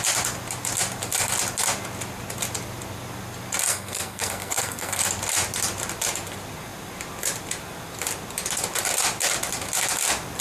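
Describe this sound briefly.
Square-1 puzzle being turned at speed: rapid bursts of plastic clicking and clacking as its layers are twisted and sliced, broken by brief pauses.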